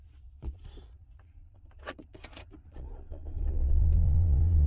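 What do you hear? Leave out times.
A few faint clicks.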